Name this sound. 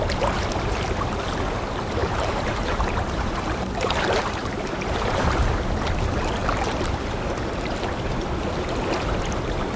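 water waves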